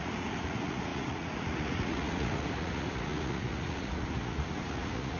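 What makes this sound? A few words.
ocean surf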